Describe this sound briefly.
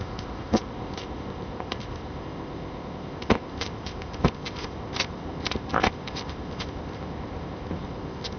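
Scattered light metallic clicks and clinks of small engine parts and hand tools being handled during valvetrain work on a small-block Chevy, over a steady low hum.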